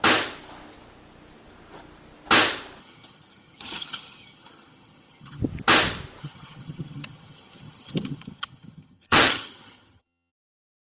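Four loud, sharp pistol shots a few seconds apart, each with a short echoing tail.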